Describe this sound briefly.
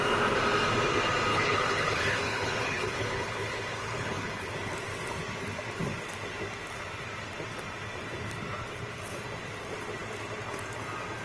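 Long stainless-steel passenger train rolling past at speed: a steady rumble of carriage wheels on the rails, with faint clicking over rail joints.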